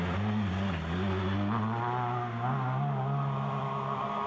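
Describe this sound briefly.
Škoda Fabia R5 rally car's turbocharged 1.6-litre four-cylinder engine revving hard, its pitch climbing and dropping over and over through gear changes, with the tyres sliding on gravel.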